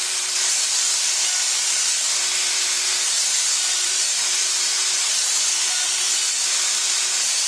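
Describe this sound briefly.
Festool OF 1400 plunge router running with its dust extraction, routing short slots into a wooden board.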